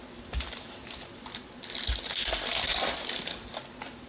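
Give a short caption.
Foil wrappers of Panini Elite Extra Edition trading card packs crinkling and tearing as they are ripped open and handled.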